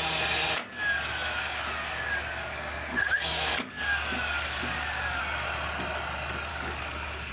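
Cordless nailer driving two nails about three seconds apart, each shot a sharp crack. Its motor whirs steadily around the shots, with a falling whine after each.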